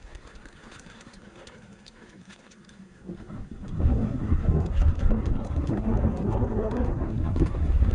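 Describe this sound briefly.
Mountain bike rolling downhill over a rocky dirt trail, its frame and parts rattling and clattering over stones while wind buffets the camera microphone.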